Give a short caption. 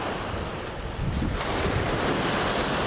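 Small sea waves breaking and washing up on a sandy beach, with wind buffeting the microphone as a steady low rumble.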